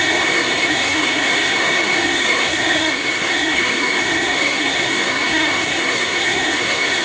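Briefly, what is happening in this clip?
Bee vacuum running steadily with a constant motor whine as its hose sucks live honey bees off a comb cluster.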